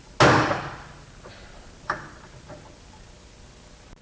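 A loud, sharp metallic snap about half a second in, with a short ringing tail, then a smaller click about two seconds in, from hand pliers worked on metal fittings at the engine.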